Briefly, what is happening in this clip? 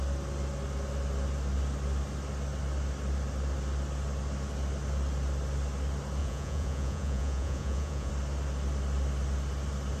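Passenger boat's engine running steadily while under way, a constant low drone with an even rush of noise over it.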